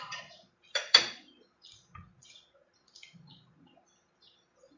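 Metal fork and spoon set down on a ceramic plate: two sharp clinks close together about a second in. Faint bird chirps follow in the background.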